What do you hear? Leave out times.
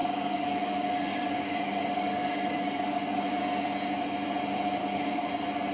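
JIB W0903X wood lathe running with a steady motor hum while a cutter in a ball-turning jig scrapes into the spinning wood, hollowing out the inside of a cup shape.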